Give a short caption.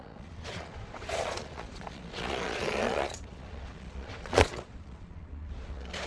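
Rustling and scraping of a bag being handled and filled.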